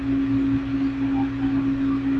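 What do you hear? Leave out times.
A steady low hum, one held tone.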